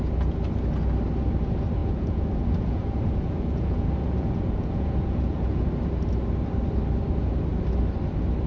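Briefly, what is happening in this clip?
Mercedes-Benz Actros semi-truck cruising at steady speed, heard from inside the cab: an even low drone of engine and road noise with faint steady hum tones.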